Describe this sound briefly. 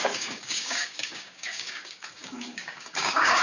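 Dog making playful growling noises during a game of fetch, irregular and noisy.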